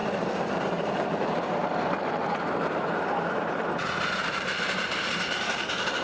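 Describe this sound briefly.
Maxitrak Alice miniature live-steam quarry locomotive running along the track: a steady rushing noise of steam and wheels on the rails, with a high squeal.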